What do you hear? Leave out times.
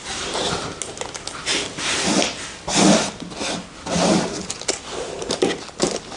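A wide paintbrush stroking primer onto the reeded wooden sides of a round coffee table.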